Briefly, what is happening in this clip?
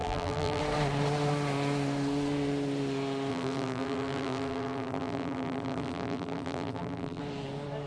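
Radio-controlled speedboat's motor running at speed.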